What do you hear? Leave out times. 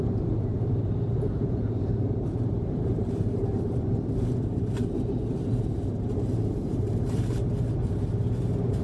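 Airbus A330-300 taxiing, heard from inside the cabin: a steady low hum of the running jet engines with a constant droning tone over it.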